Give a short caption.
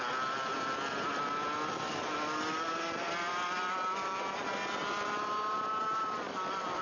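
Racing kart engine at race pace, heard onboard.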